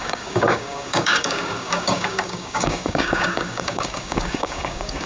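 Scattered light clicks and knocks of hands handling parts and tools, with faint murmured speech underneath.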